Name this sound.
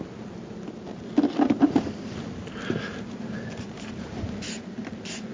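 spray bottle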